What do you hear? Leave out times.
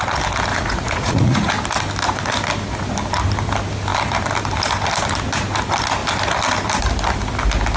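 3x3 puzzle cube being turned quickly during a speedsolve: a rapid, irregular run of plastic clicks as the layers snap round.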